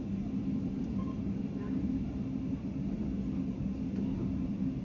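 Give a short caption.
Steady running rumble of a State Railway of Thailand sleeper train, heard from inside the carriage at speed.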